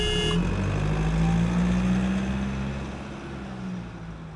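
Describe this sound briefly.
Truck horn honking.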